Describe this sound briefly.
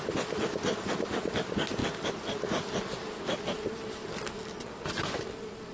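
Honeybee colony humming steadily over an open hive.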